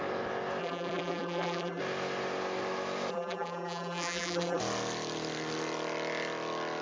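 Ford pro-class race truck at full throttle, running toward and close past the listener. Its engine note drops in pitch as it goes by about four seconds in, then it pulls away.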